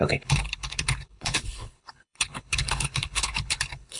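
Typing on a computer keyboard: two quick runs of keystrokes with a short pause between them, about halfway through.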